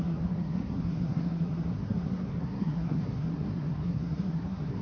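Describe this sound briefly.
A steady low drone over an even hiss.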